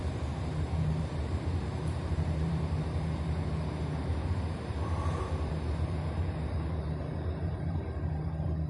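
A steady low mechanical hum with a rushing noise over it, cutting off abruptly near the end.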